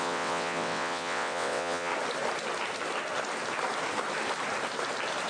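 Audience applauding steadily at the end of a performance: a dense, even clatter of many hands clapping.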